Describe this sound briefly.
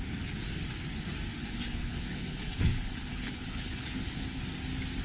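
Outdoor background noise: a steady low rumble with a faint steady hum.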